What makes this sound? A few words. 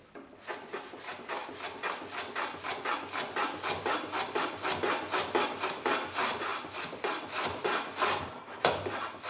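hand plane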